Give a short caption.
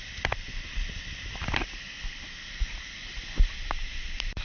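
Shallow stream water sloshing and splashing, with the steady rush of flowing water behind it and about half a dozen sharp knocks scattered through.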